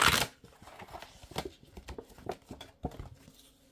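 A folded cardboard scratch card being handled and opened out: a loud rustle of card stock in the first half second, then a few short soft taps and rustles of paper.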